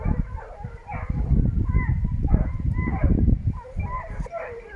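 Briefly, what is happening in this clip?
A pack of hunting hounds baying continuously, many voices overlapping, as they run a wild boar.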